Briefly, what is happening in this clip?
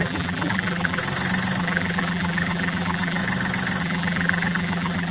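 Kubota L35 tractor's diesel engine idling steadily.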